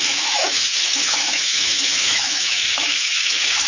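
Ridge gourd strips sizzling in hot mustard oil in a wok while a steel spatula stirs them, scraping and knocking against the pan a few times.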